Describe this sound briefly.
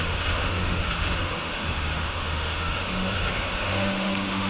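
Kawasaki Jet Mate jet boat's two-stroke engine running at speed, with water spray rushing along the hull.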